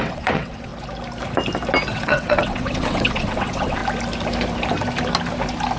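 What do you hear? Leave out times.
Sharp knocks, as of a tool striking wood or bamboo.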